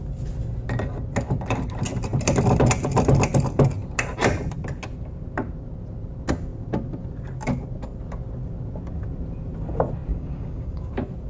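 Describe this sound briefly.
Scattered metal clicks, clinks and rattles of hand work at a mini lathe: a tap fitted in the tailstock drill chuck and turned by hand into a freshly drilled hole to cut M12 threads.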